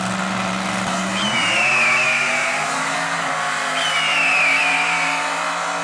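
Supercharged big-block V8 of a tractor-tire Chevy Colorado mud truck, running steadily and then revving up about a second in as the truck launches, holding high revs after. A high whine that falls in pitch sounds three times over it, about two and a half seconds apart.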